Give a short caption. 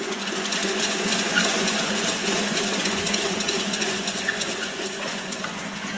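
Badminton rally: sharp racket hits on the shuttlecock and shoes squeaking on the court floor, over the din of a large echoing sports hall.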